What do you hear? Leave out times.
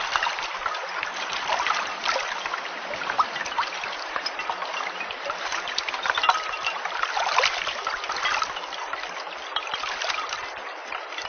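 Running water of a stream.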